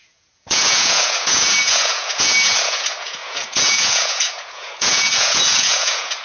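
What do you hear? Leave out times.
Two 9mm 1911 pistols firing at a steel dueling tree.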